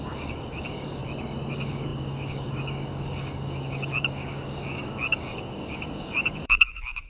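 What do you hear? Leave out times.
A chorus of calling frogs: a steady high trill with short, louder chirps repeating through it.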